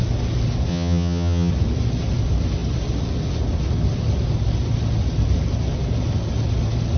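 Steady in-cabin noise of a car driving at highway speed in heavy rain: tyres on the wet road and rain on the car, with a strong low rumble.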